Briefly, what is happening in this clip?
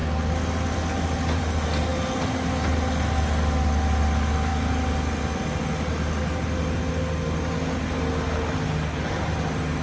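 Bobcat skid-steer loader's diesel engine running steadily as the machine drives and works its bucket, the engine note shifting a little over time.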